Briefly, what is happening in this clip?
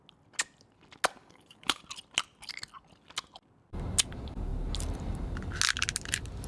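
Close-miked biting and chewing of wrapped candy.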